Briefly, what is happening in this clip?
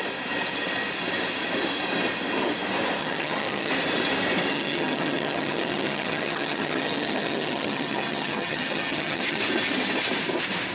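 Freight train of covered hoppers and tank cars rolling past close by.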